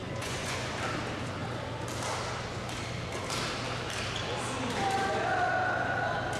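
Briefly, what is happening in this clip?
Badminton rally in a large hall: rackets striking the shuttlecock again and again, each hit a sharp crack, with people talking in the background and a steady low hum from the hall.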